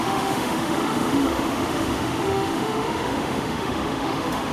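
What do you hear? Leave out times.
Steady street traffic noise with idling vehicle engines, an even rumble throughout.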